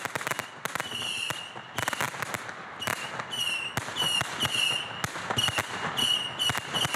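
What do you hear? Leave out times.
Black Cat Saturn Missile Base 250-shot battery firing a rapid, continuous volley of small whistling missiles: a high wavering whistle over dense cracks and pops.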